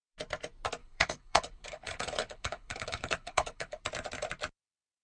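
Computer keyboard typing: a quick, irregular run of key clicks lasting about four seconds, stopping abruptly.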